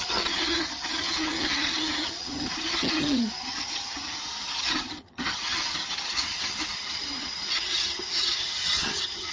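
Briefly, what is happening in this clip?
Motorized equine dental float (power float) grinding against a horse's teeth. Its whine rises and falls in pitch as it bears on the teeth, filing down the sharp edges on the molars.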